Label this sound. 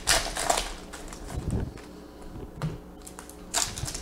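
foil wrapper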